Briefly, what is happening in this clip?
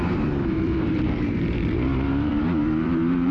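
Motocross dirt bike engine revving hard and backing off over and over.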